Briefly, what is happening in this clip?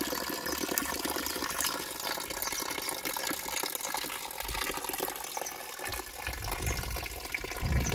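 A thin stream of water from a stone spring fountain's pipe spout splashing into its stone trough, growing steadily louder.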